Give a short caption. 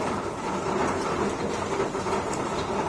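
Steady rain: a continuous dense hiss with many small ticks at an unchanging level.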